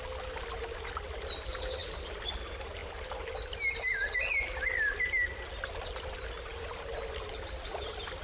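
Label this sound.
nature ambience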